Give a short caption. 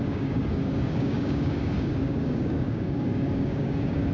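Ski-Doo snowmobile running at a steady cruising speed along a snow trail, its engine note drifting slightly in pitch.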